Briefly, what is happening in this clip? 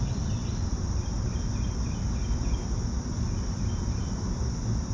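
Late-summer insect chorus of crickets: a steady high trill.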